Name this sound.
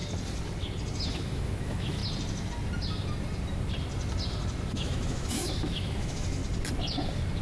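bird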